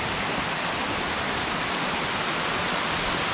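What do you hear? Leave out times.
Steady, even rushing hiss that grows slowly louder.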